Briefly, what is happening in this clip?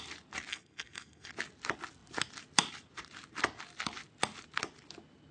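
Wire potato masher pressed again and again into boiled potatoes in a ceramic bowl.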